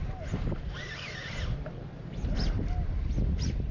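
Wind buffeting the microphone in a steady low rumble, with brief fragments of voices and a few sharp clicks.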